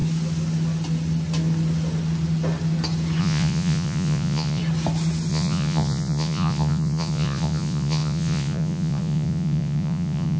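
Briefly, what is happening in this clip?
Vegetables sizzling in a hot carbon-steel wok as a metal spatula stirs and scrapes them, with many short clinks of metal on the pan. A steady low hum runs underneath.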